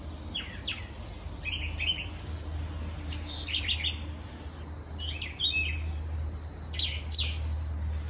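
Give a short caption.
Wild songbirds chirping and singing, many short calls and trills overlapping throughout.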